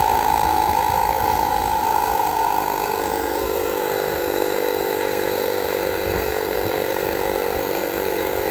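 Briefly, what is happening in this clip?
Avid Power 20V cordless tire inflator running steadily as it pumps air into a bike tire.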